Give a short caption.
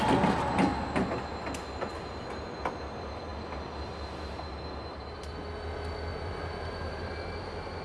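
Pair of Reading and Northern diesel locomotives passing close by, engines running.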